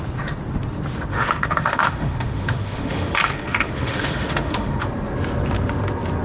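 Scattered small clicks, light knocks and scrapes of gloved hands handling wiring and parts in a car's engine bay during an oxygen sensor replacement, with a sharper click about three seconds in.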